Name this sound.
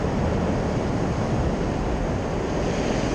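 ocean waves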